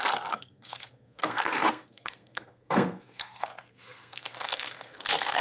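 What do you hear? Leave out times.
Plastic wrapping and foil packs of Upper Deck 2022-23 Series One retail hockey cards being torn open and crinkled by hand: a run of irregular crackling, rustling bursts, with sharper tearing strokes at intervals.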